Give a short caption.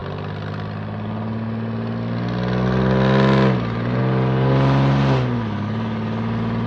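Big V6 Toroflow DH478 diesel of a 1972 GMC Napco K5500 pulling hard through the gears of its six-speed Allison automatic.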